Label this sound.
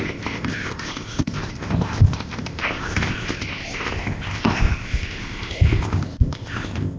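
toy car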